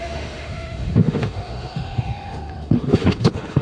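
Mini quadcopter's electric motors whining at a fairly steady pitch that dips slightly and rises again, with a few sharp clicks near the end.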